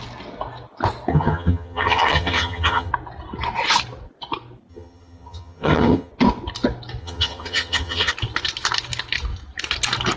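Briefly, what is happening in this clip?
Hands at work on a tabletop.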